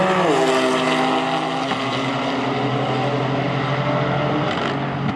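Two high-powered cars racing past at full throttle, their engine note dropping sharply as they pass about half a second in, then running on steadily as they pull away down the straight. Near the end the sound cuts off abruptly and gives way to quieter engine noise from cars waiting at the start line.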